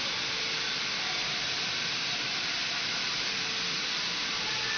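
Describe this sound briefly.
Ceiling fire sprinklers discharging water, a steady hiss of dense spray that holds at the same level throughout.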